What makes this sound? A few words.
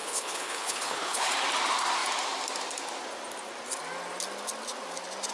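tent pole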